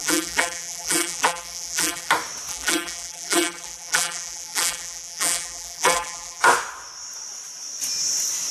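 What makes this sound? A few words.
hoe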